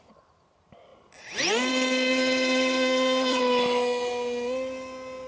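A2212/5T 2700 kV brushless outrunner motor turning a Gemfan Flash 6042 two-blade prop on a 3S pack in a park jet. It spins up from silence about a second in, its high whine rising quickly in pitch. It holds loud and steady, then fades as the plane flies away, stepping slightly higher in pitch near the end.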